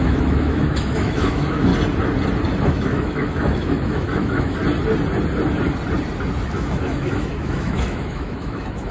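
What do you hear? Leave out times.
Streetcar 417, an 1888 Baltimore City Passenger Railway car, rolling slowly along the track: a low rumble of steel wheels on the rails with a few light clicks over the rail joints.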